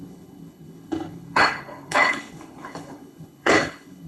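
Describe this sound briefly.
Stainless-steel slotted serving spoon clinking and scraping against a cooking pot and ceramic plates as rice is scooped and served. The clinks come at irregular intervals.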